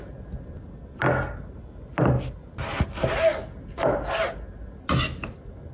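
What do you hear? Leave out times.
Kitchen handling sounds in short bursts of scraping and clattering, with sharp clicks and knocks between them.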